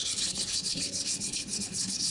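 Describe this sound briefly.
A Damascus gyuto kitchen knife being sharpened on a wet whetstone, fingers pressing the edge down.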